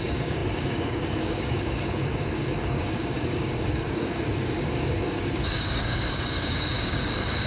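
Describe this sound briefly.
Gas stove burner hissing under a glass pot of oden broth coming to a simmer, a steady even noise with quiet bubbling.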